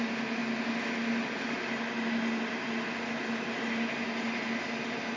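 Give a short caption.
A steady motor hum over an even whirring hiss, with no strokes or rhythm: a machine motor or fan running steadily, with no cutting heard.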